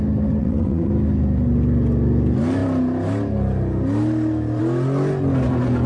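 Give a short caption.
Jeep Grand Cherokee's 4.7-litre V8 heard from inside the cabin while it is driven off-road, revving up and dropping back over and over.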